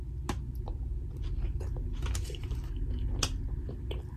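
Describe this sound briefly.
A person chewing a taco.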